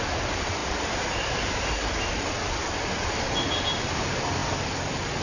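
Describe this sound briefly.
Heavy rain falling steadily on a shack's tarpaulin and plastic sheeting, a constant even hiss.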